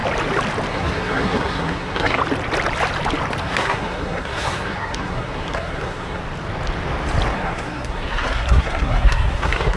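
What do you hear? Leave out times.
Sea water sloshing and splashing around people wading chest-deep in calm shallows, with wind buffeting the microphone and a faint steady low drone underneath.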